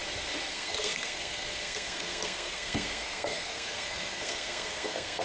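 Stone pestle crushing garlic cloves with salt in a stone mortar: scattered short knocks and crunches, the sharpest a little past the middle, over a steady hiss.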